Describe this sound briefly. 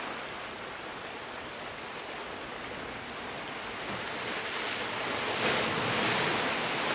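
Atlantic surf breaking on a rocky shore.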